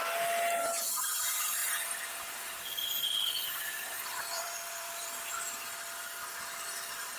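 Bandsaw switched on a moment in, its motor quickly winding up to a steady whine, then cutting a wooden board with a loud hiss that is strongest as the blade first bites. It runs really loud on a freshly changed blade.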